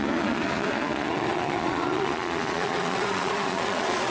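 A pack of dirt-track stock race trucks' engines running together as they circle the track and come past, a loud, steady mass of several engine notes at once.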